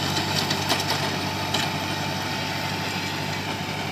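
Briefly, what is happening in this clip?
Mahindra Arjun Novo 605 tractor's four-cylinder diesel engine running steadily under load, driving a rotary tiller through dry soil.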